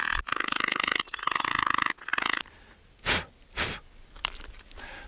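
A pointed quartz stone twisted hard against a softer slate-like stone, grinding a socket into it for a bow-drill bearing block: a rasping grind in two or three long strokes. After that come three short bursts of noise.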